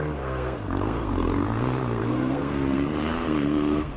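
Honda CRF450 motocross bike's single-cylinder four-stroke engine revving under throttle, its pitch jumping up at the start, wavering, then climbing steadily. It eases off briefly near the end.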